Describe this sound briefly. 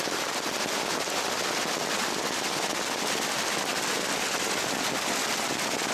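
Steady rain falling on wet ground.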